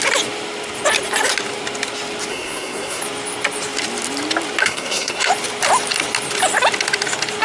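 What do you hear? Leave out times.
Hand work in a car's engine bay: scattered small clicks, clinks and squeaky scrapes of tools and plastic parts, over a faint steady hum.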